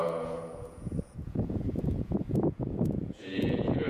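A man's voice amplified through a microphone, intoning a prayer in a steady, droning voice; it thins out about a second in and returns fuller near the end.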